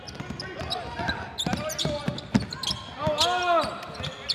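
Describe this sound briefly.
Live court sound from a high school basketball game: a basketball bouncing on the hardwood floor, with voices and several short pitched squeals that rise and fall in pitch.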